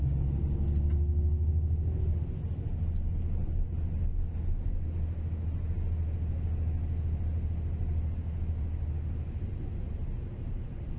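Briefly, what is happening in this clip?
Bus engine and tyre rumble heard from inside the moving bus: a deep, steady drone.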